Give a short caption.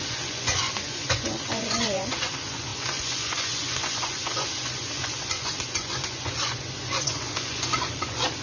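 Flowering chives and smoked duck sizzling in a hot wok while a metal spatula stirs and tosses them, with frequent clicks and scrapes of the spatula against the pan over a steady frying hiss.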